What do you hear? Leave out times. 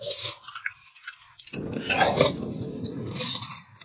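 Close-up eating sounds: chewing and slurping of noodles and spooned soup, with light clicks of chopsticks and a spoon.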